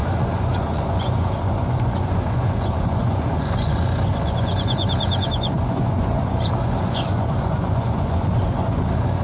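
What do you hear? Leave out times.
Insects singing steadily in the grass, a constant high-pitched tone, with two short rapid trills and a few brief bird chirps over a low steady rumble.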